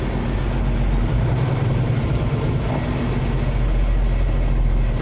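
Semi-truck diesel engine heard from inside the cab while driving slowly through a turn: a steady low rumble that grows somewhat louder about a second in.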